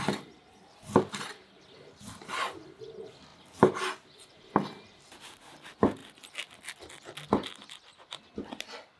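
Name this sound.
knife chopping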